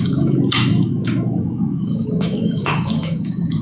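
Mouth sounds of eating an ice cream bar up close: several sharp wet smacks and sucking noises from lips and tongue, over a low steady hum.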